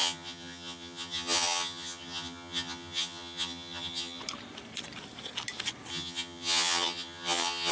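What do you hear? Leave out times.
Close-up eating sounds of hotpot being eaten from bowls: chopsticks clicking against the bowls, chewing, and several louder slurps.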